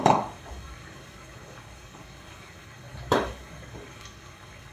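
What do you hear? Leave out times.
Steel kitchen utensils and vessels clanking, about five separate sharp knocks with a short ring.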